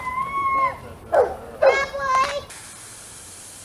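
Belgian Malinois whining: one high, drawn-out whine about a second long, then a short yelp and a shorter whine. The sound then cuts abruptly to a steady hiss.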